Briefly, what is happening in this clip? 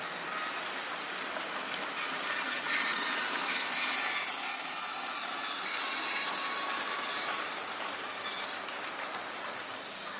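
Märklin H0 model of a DB class 44 steam locomotive running on metal Märklin M-track with its train of refrigerator wagons.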